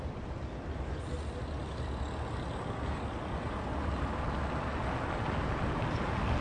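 A motor vehicle approaching, its engine and road noise a steady low rumble growing gradually louder.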